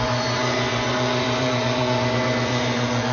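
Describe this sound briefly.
Leaf blower running at high speed, its pitch dropping and climbing back up several times as the throttle is eased off and opened again.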